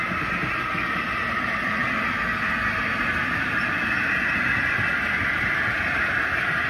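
Model railway train running along the track, a steady whirr of motor and wheels on rail that swells a little as the train comes past.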